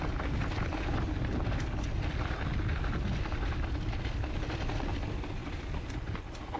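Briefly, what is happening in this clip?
Mountain bike riding down a dirt trail: tyres rolling over dirt and gravel and the bike rattling over bumps, with many small clicks and knocks, under heavy wind noise on the microphone.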